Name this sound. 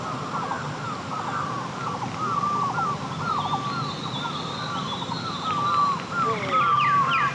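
birds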